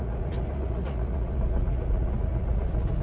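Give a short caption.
Running sound inside a 2012 Isuzu Erga QKG-LV234L3 city bus, heard through open windows: its four-cylinder turbo-diesel hums steadily as the bus stops at a stop and pulls away again.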